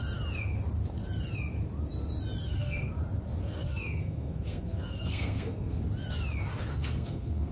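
A young kitten mewing over and over: a steady run of short, high-pitched mews that fall in pitch, about one or two a second.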